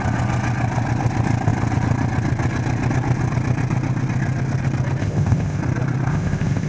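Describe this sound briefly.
A CC206 diesel-electric locomotive's engine runs steadily under load as the train rolls past at low speed.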